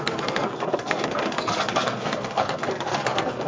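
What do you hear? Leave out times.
Small open-carriage jetty train running along the jetty, its motor and carriages making a steady, rapid rattle.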